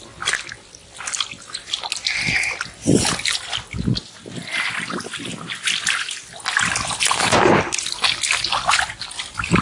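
Hands groping through thick mud and shallow water, squelching and splashing in irregular bursts.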